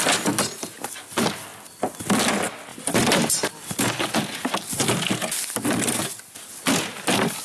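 Sharp steel swords striking round wooden shields and one another: a quick, irregular run of hard wooden thunks and clanks, a dozen or more blows.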